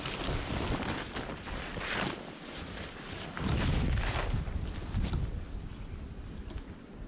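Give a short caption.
Footsteps and body brushing through dense forest undergrowth: twigs snapping, leaves, branches and clothing rustling in a steady run of small crackles.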